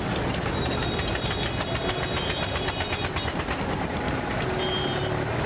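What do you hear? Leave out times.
Several diesel farm tractor engines running together in a slow column, with a fast, even clatter of firing strokes.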